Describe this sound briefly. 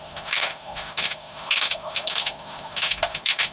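Hand ratchet clicking in quick uneven runs as bolts on a BMW N52 engine are given their 90-degree angle turn after a 7 N·m torque.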